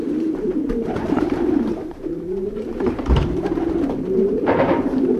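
Racing pigeons cooing in the loft: a continuous chorus of overlapping low, wavering coos from many birds, with a soft knock a little over halfway through.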